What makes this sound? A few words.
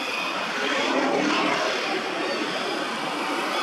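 engine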